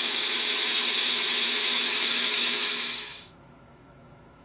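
Electric drill running steadily at constant speed, driving a rotary table that turns the camera; the whirring cuts off about three and a half seconds in.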